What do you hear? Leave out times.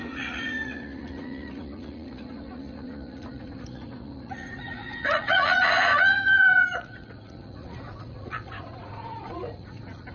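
Chickens calling in the coop.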